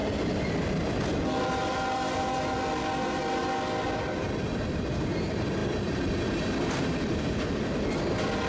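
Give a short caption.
A freight train of empty flat cars rolls past at speed, with a steady rolling noise of wheels on rail.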